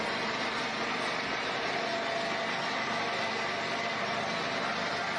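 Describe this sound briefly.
Scrap-metal shredder running under load, its toothed cutters grinding and crunching the last fragments of a crushed car engine over a steady machine drone.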